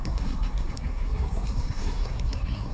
08:15 Berlin, Königsheide, Teich - pond ambience
16 January 2022, ~08:00